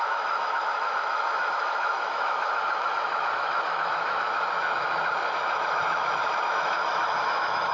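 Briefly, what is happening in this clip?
Class 35 Hymek diesel engine sound played by a model locomotive's DCC sound decoder through its small onboard speaker, running steadily as the loco moves. It is thin.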